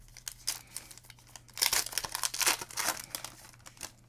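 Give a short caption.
Foil trading-card packs of Elite Extra Edition baseball crinkling as they are handled.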